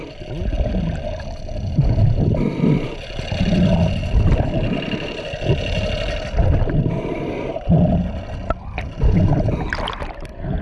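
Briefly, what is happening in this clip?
Water sloshing and gurgling in irregular surges around an underwater camera held just below the surface, over a steady hum.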